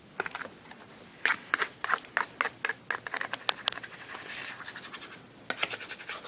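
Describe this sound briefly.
A small metal tool scratching and tearing at the paper seal and fluted paper liner of a freshly opened tobacco tin, in quick irregular scrapes.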